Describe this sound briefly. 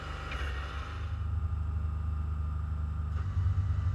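Garden tractor engine running steadily while powering a backhoe attachment.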